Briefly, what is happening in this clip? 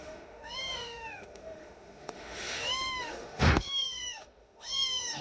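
A stray cat meowing over and over.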